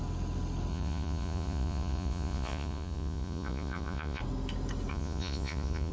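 Mini excavator engine idling steadily, with sharp metal clicks and clinks as the compactor's quick-connect pin and hydraulic hose couplings are fitted by hand. The loudest click comes just after the start, and a quicker run of small clicks follows in the second half.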